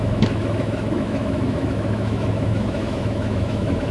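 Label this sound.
car engine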